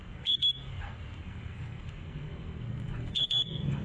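Short, sharp, high whistle blasts given in pairs, once about half a second in and again some three seconds later, calling circling pigeons to come down. A low steady hum runs underneath and grows louder toward the end.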